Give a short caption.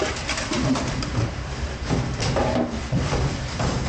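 Stainless steel pans knocking and water sloshing in a sink of soapy water as pans are washed, over a steady low hum of kitchen machinery.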